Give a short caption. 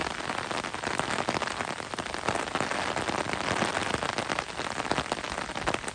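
Steady rain.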